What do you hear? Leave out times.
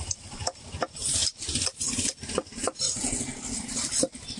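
Goat head and leg pieces being cut up with a blade.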